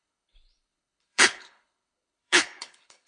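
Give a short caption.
Hanuman langurs giving alarm barks: sharp, short barks, two early on after a brief burst of rustling.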